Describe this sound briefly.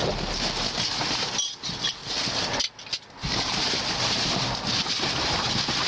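Hands rummaging through dumpster debris: cardboard, plastic bags and loose scrap rustling, crinkling and clattering.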